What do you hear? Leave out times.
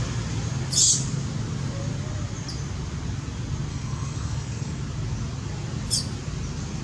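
Steady low background rumble with three short, high-pitched squeaks.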